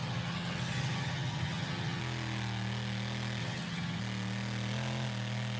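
Pulling tractor's engine running flat out under load as it drags a weight-transfer sled, its revs held at a steady pitch with a slight waver partway through. The sound cuts off suddenly near the end.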